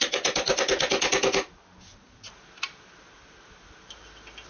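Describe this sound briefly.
Rapid metallic clicking from the restored pressed-steel toy biplane's moving parts.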